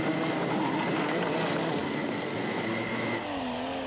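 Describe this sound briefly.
Race engines heard in three short clips one after another. First a GT race car's engine runs fairly steadily.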